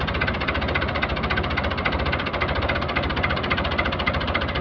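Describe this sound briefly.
Fiat 640 tractor's four-cylinder diesel engine running steadily at idle, heard close up at the open engine bay, with the rapid, even knock of a diesel.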